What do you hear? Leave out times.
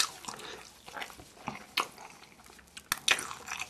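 Close-miked eating sounds: wet chewing, lip smacks and bites into sticky sauce-glazed fried chicken drumsticks, a dense run of small sharp clicks.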